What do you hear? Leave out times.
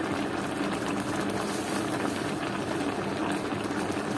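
Pork-belly and vegetable curry broth bubbling at a steady simmer in an aluminium wok, with a faint steady low hum underneath.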